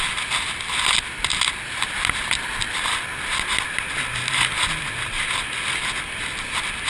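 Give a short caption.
Irregular clicks, knocks and rubbing from a GoPro in its waterproof housing swinging on a neck cord against the walker's body with each step. Beneath them is a steady hiss of wind and surf.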